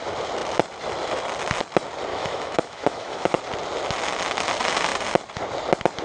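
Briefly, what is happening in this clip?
Fireworks display: aerial shells launching and bursting in quick, irregular succession.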